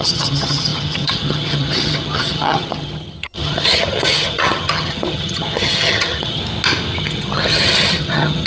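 Close-miked eating of spicy instant noodles: chopsticks clicking on the plate, chewing and slurping, with heavy breathing and sniffing from the chilli heat.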